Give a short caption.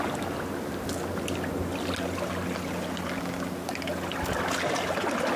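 Steady low hum of a distant motorboat engine over calm water.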